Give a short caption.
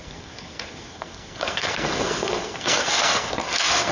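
A VHS tape case being handled and flipped open: a few faint ticks.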